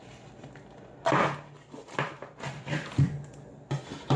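Kitchen things being shifted around on a counter: one loud clunk about a second in, then a few softer knocks.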